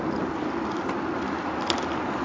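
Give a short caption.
Road noise heard from a bicycle in town traffic: a steady rush of tyre and wind noise.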